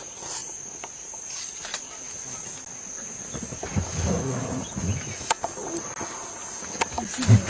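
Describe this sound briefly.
Steady high-pitched insect chorus droning without a break.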